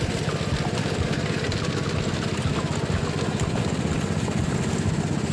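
Small engine running steadily at a constant speed, with a fast, even beat.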